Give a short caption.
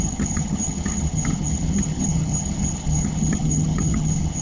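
Insects in the woods trilling as one steady high-pitched tone, with scattered light ticks and rustles.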